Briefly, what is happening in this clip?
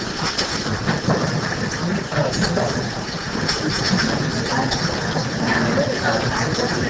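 Indistinct hubbub of a classroom full of students talking at once over a steady rustling noise, with no single clear voice.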